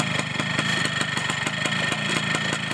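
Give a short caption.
Kawasaki F7 175cc two-stroke single being kick-started from cold.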